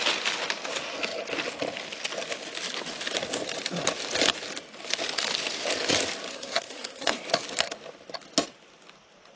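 Footsteps crunching and crackling on dry, stony ground, dying down to a few scattered clicks about seven and a half seconds in.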